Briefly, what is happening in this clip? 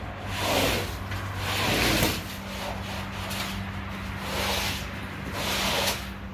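A rubber floor squeegee pushed in repeated strokes across a soaked rug, squeezing dirty water out of the pile.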